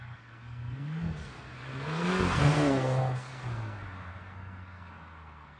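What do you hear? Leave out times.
VW Golf Mk6 GTI's 2.0-litre turbocharged four-cylinder heard through a Milltek 2.75-inch non-resonated cat-back exhaust.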